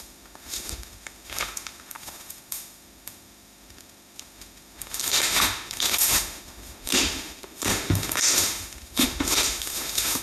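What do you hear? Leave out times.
Hands squeezing and kneading glossy slime mixed with floam beads, giving irregular bursts of squishing and sharp crackles.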